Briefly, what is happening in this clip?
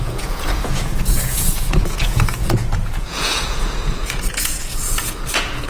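Hurried movement: irregular rustling and scraping with scattered knocks and clicks, over a steady low rumble.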